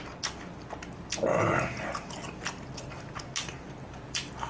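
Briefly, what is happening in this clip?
Eating sounds: a metal spoon clicking and scraping on a plate and pot, with chewing between the clinks.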